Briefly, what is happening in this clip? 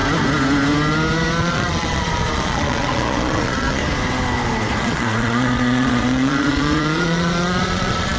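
Rotax Max Evo 125cc single-cylinder two-stroke kart engine heard onboard at racing speed, its pitch rising as it revs out along the straights and falling back as it slows for the corners, several times over.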